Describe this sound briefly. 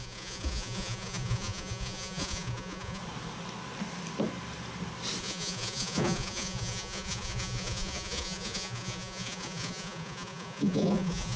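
Paper towel rubbing wax onto resin-and-coloured-pencil ornaments, with a few sharp knocks as the pieces are handled and set down on the rubber mat.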